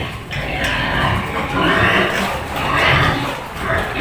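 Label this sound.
pig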